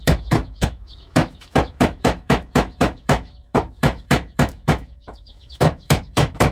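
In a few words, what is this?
hammer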